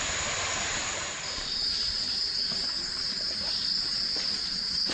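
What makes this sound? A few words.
insects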